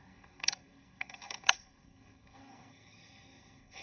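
The action of a Western Big Bores Bushbuck 45 big-bore PCP air rifle being worked by hand to load it: a few sharp metallic clicks, the loudest about one and a half seconds in, then a brief soft rustle near the end.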